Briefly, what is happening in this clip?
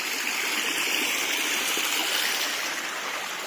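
Shallow mountain stream running and burbling over rocks and stones in a steady wash.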